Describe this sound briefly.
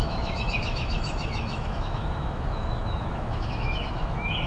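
Steady low rumble of wind and road noise on a moving motorbike, with bird chirps and trills coming and going above it.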